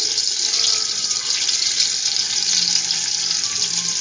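Battered onion rings sizzling in a pot of hot deep-frying oil: a steady, even hiss.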